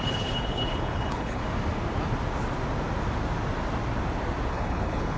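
Steady city street traffic noise, a continuous low rumble of passing vehicles, with a faint high steady whine in the first second or so.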